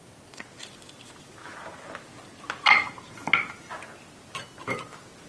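Sparse light clicks and taps of small hard objects being handled, with two sharper clicks a little over half a second apart about two and a half seconds in.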